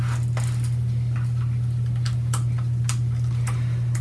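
Irregular light clicks and small knocks from a leather shoulder-holster harness being handled and adjusted on the body, over a steady low hum.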